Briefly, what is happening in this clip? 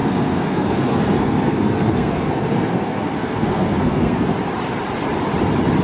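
Atlantic Ocean surf breaking and washing ashore: a steady rushing noise that swells and eases as the waves come in.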